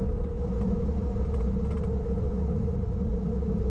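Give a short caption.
Car engine running at a steady, unchanging pitch under light load while coasting downhill, over a constant low road rumble.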